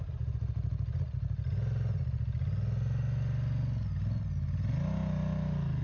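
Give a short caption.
Adventure motorcycle's engine revving under load.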